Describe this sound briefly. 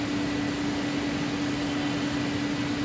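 Bottling line conveyors and machinery running: a steady, even factory din with a constant hum.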